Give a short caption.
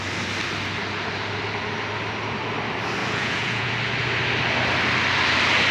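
Traffic noise as cars pass on a multi-lane road, in several short cuts.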